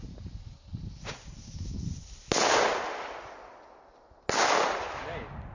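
Two firecrackers bang about two seconds apart, each a sharp report followed by a long fading echo.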